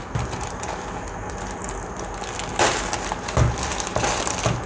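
Thin plastic wrapping bag crinkling as it is handled and pulled open, with two louder crinkles about three seconds in.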